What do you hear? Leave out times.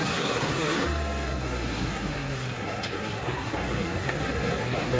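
Antique farm tractor engine pulling steadily under load as it drags a weight-transfer sled slowly down the track.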